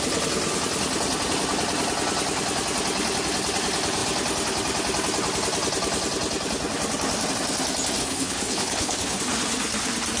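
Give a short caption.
Esquire concrete mixer's small engine running steadily.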